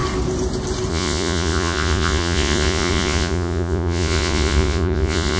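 Shaken cocktail double-strained from a steel shaker tin through a fine mesh strainer into a coupe glass: a faint, steady trickle of liquid over a steady low hum.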